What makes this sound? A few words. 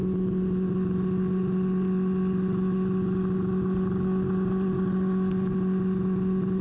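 motorcycle engine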